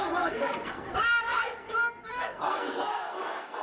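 A large crowd of men shouting together, several loud overlapping surges of voices that fade away near the end.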